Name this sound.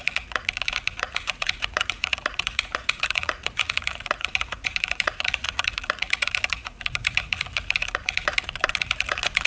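mechanical keyboard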